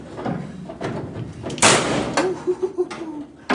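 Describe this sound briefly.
Pneumatic air gun with a screwdriver attachment hammering at rusted door hinge screws, in separate sharp bangs with smaller clicks between.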